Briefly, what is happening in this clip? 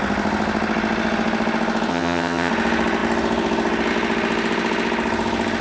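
Boat engine running at a steady, even pitch, heard from on board, over the wash of churned water. It starts abruptly a moment in.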